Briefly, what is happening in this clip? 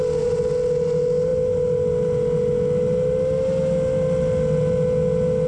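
The motors and propellers of a 7-inch FPV quadcopter, an iFlight Chimera 7 Pro, give a steady high whine heard from its onboard camera.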